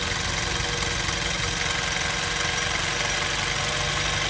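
CITY-Sewing CT-20U53 industrial zigzag sewing machine, driven by its servo motor, running steadily as it sews a short, tight zigzag stitch.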